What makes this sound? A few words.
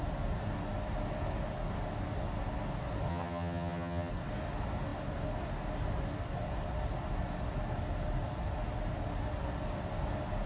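lab equipment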